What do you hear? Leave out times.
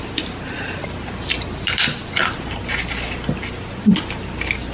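Small crab leg shells cracking and snapping as they are broken apart by hand, a few sharp, irregular clicks, with faint eating sounds between them.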